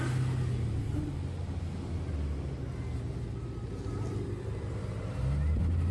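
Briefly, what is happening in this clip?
V8 muscle-car exhausts rumbling at idle.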